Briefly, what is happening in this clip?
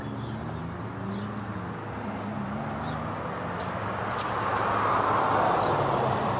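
Vehicle noise.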